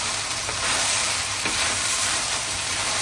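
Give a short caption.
Fried rice sizzling in a wok over a high gas flame while a spatula stirs and tosses it, scraping against the pan.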